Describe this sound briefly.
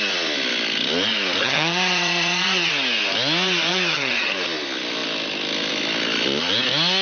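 Stihl MS 391 two-stroke chainsaw delimbing felled hardwood: the engine revs up to full speed and drops back toward idle again and again as each limb is cut.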